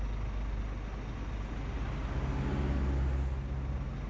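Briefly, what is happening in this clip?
Scania P380 dump truck driving on the road: steady engine hum and road noise.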